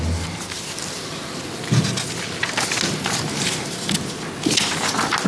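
Footsteps and shuffling of several people walking off a stage, with scattered sharp clicks, the loudest about four and a half seconds in.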